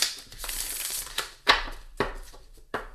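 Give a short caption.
Deck of tarot cards being shuffled by hand.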